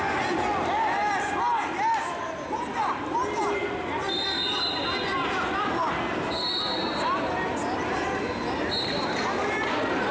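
Wrestling shoes squeaking on the mat in many short chirps as the wrestlers move and grapple, over shouting and chatter from coaches and spectators in the gym.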